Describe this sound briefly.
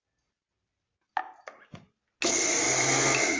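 Electric mixer grinder with a steel jar: a few knocks as the jar and lid are fitted and pressed on.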